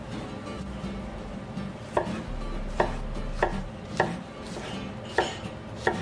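Kitchen knife slicing a peeled pineapple spear crosswise on a white cutting board. Each cut ends in a sharp knock of the blade on the board. About seven cuts, roughly one every two-thirds of a second, begin about two seconds in.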